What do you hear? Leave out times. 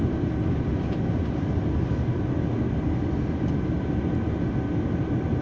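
Steady rumble of a train running along a station platform as it pulls in, heard from inside the carriage, with a faint steady whine on top.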